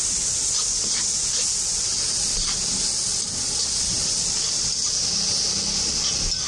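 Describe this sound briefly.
Mixed vegetables and soya chunks sizzling in oil in a large kadai as they are stir-fried, with a slotted spatula scraping and clicking against the pan as it is turned slowly through them.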